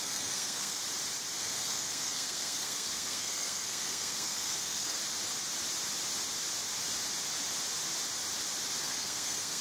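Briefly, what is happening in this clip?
Large waterfall pouring into its plunge pool: a loud, steady rush of falling water.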